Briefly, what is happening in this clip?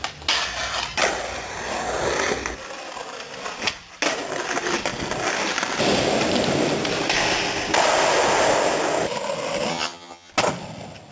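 Skateboard wheels rolling over concrete and asphalt, broken again and again by sharp clacks of the board hitting the ground.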